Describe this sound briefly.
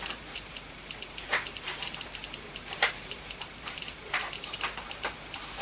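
Geiger counter with a Soviet-era STS Geiger–Müller tube clicking at irregular, random intervals as it counts radiation from a radioactive vintage watch held behind a piece of lead sheeting.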